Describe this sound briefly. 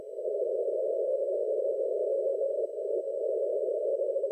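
Shortwave transceiver receiving CW on the 30-metre band.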